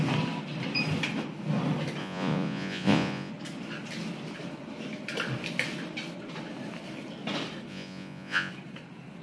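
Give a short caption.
Handling noises.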